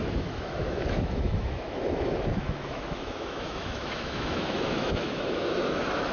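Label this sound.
ocean waves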